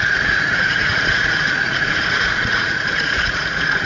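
Water lapping against a small skiff's hull on open water, with a steady high hum running throughout and scattered low knocks.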